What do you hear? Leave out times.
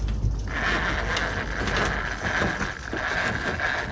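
RC rock crawler's brushless electric motor and geared drivetrain whining as it climbs, the whine cutting out and coming back several times with the throttle, with a few clicks and scrapes from the tyres and chassis on rock.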